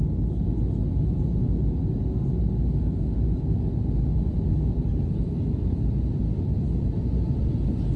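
Steady low rumble of airliner cabin noise inside an Airbus A320 on its descent: engine and airflow noise heard from a window seat.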